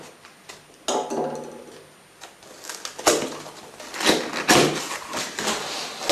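Cardboard shipping box being opened by hand: a sharp knock, a scrape, then a string of knocks and rustling cardboard as the flaps and lid are pulled open on a wooden table.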